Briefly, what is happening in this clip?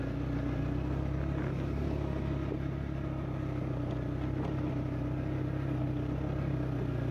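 Suzuki Ozark ATV's single-cylinder engine running at a steady speed on a dirt trail, heard close up from on the machine.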